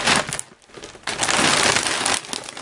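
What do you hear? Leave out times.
Cardboard cereal box being opened and its plastic inner bag handled, crinkling and rustling in irregular bursts with some tearing.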